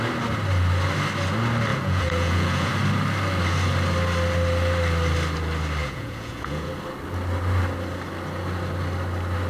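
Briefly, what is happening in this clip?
Jet ski engine running under way, its pitch rising and falling with the throttle, over a steady hiss of water spray.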